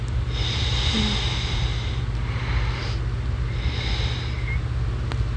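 A voice actor breathing audibly close to the microphone between whispered lines: three breaths, the first long, over a steady low hum.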